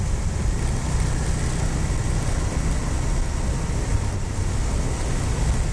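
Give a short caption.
Motorcycle running at road speed, its engine drone buried under loud wind rush on the onboard camera microphone.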